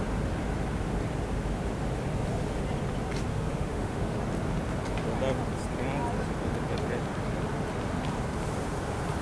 Bord du lac d'Aix les Bains, Tresserve, France - Plage du Lido
Le temps est gris, au bord du chemin lacustre réservé aux piétons et cyclistes près de la plage du Lido, bruit de la ventilation du restaurant bar, quelques baigneurs, les passants et la circulation sur la route voisine.